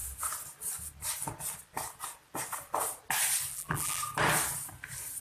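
A plastic spatula stirs and mashes a thick ground-peanut paste in a plastic bowl, in irregular scraping strokes against the bowl. The loudest stroke comes about four seconds in.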